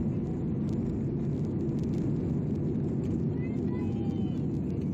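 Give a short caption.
Jet airliner's engines at takeoff thrust, heard from inside the passenger cabin as a loud, steady, deep noise during the takeoff roll and liftoff.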